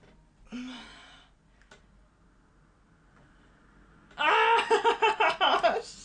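A short breathy vocal sound about a second in, then a loud burst of laughter in quick pulses during the last second and a half.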